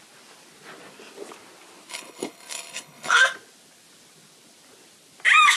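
A baby's two short, high-pitched squeals, one about halfway through and one near the end, after a faint rustle and a small tap.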